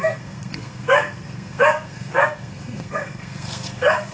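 A dog barking repeatedly, about six short barks a little under a second apart, over a steady low hum.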